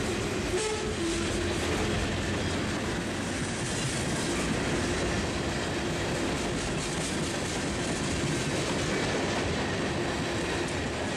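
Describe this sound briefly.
Freight locomotive horn sounding at the crossing: a long blast, a short one.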